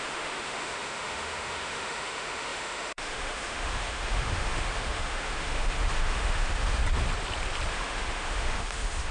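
Steady outdoor hiss of noise. After a brief dropout about three seconds in, it grows louder and is joined by an uneven low rumble.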